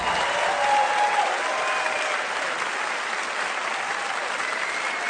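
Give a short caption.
Audience applause with faint cheering, steady.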